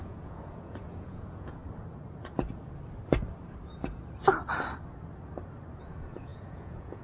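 Footsteps of sneakers on paved stone, a few light steps a little past one and a half seconds in and then two louder scuffing steps about four and a half seconds in. Faint bird chirps can be heard in the background.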